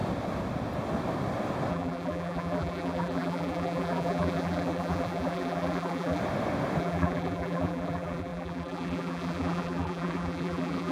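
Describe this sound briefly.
Steady rushing of surf breaking and washing onto the beach, mixed with wind buffeting the microphone.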